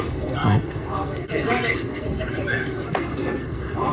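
Two sharp pops of a baseball smacking into a leather glove, one just after the start and another about three seconds later, amid scattered chatter from players and spectators.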